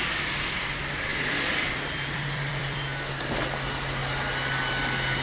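A 1978 Datsun 280Z's straight-six engine running steadily as the car drives across a grassy yard, on its first drive after more than 30 years sitting. A brief click about three seconds in.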